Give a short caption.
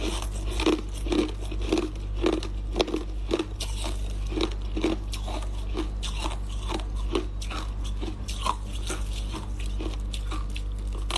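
Close-up crunching and chewing of frost-covered coloured ice chunks.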